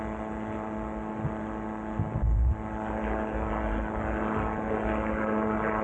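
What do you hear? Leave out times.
Paratrike engine and propeller running at a steady cruise setting, an even droning hum with no change in pitch.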